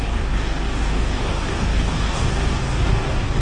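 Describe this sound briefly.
Street traffic: steady road noise.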